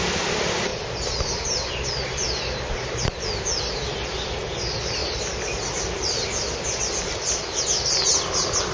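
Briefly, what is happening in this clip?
Outdoor wildlife ambience.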